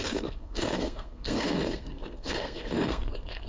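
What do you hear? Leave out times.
Close-up eating sounds.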